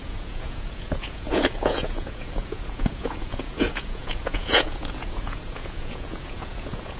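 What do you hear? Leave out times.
Close-miked mouth sounds of eating spicy boiled eggs: bites and chewing with irregular sharp clicks, and a few louder, longer stretches spread through.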